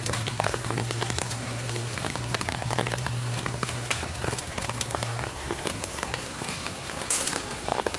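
Rain pattering steadily on leaves as many small irregular drop ticks, over a low steady hum that fades out about five and a half seconds in.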